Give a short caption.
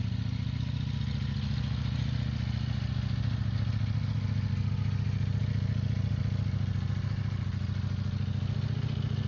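Ducati Panigale V4's 1103 cc V4 engine idling steadily.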